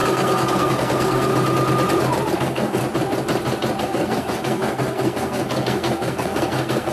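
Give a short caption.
CNY E900 computerized embroidery machine stitching, its needle bar going up and down in a rapid, even chatter.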